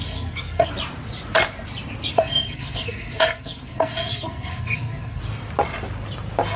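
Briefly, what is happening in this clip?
Cleaver chopping on a round wooden cutting board.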